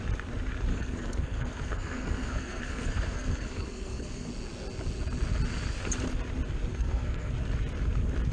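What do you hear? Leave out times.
Mountain bike rolling down dirt singletrack: wind buffeting the bike-mounted camera's microphone over a steady low rumble of tyres on the trail, with occasional sharp clicks and rattles from the bike.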